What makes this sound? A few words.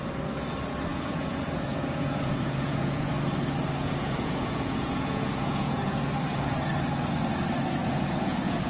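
tractor engine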